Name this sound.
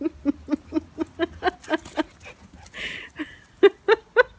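dog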